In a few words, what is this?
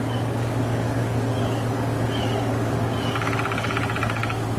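woodpecker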